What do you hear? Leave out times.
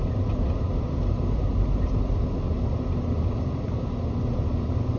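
Off-road vehicle driving along a rough dirt and gravel trail, heard from inside the cab: a steady, loud low rumble of engine and tyres.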